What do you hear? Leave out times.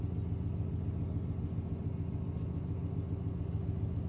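Fishing boat's engine running steadily: a low, even drone with a fast regular pulse.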